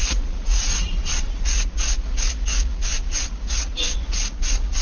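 Aerosol spray-paint can hissing as black paint goes onto a motorcycle fuel tank, the faint spray coming in quick pulses of about three to four a second.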